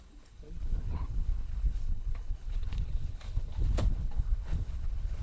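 Wind buffeting the camera's microphone: a loud, rough low rumble that sets in about half a second in, with a few faint clicks over it.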